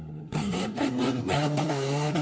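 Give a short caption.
Ford Mustang doing donuts: the engine is held at high revs while the rear tyres squeal and skid.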